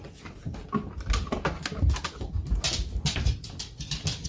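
A dog's claws clicking and tapping on a wooden doorstep and deck as it goes out through an open storm door: a run of light, irregular ticks.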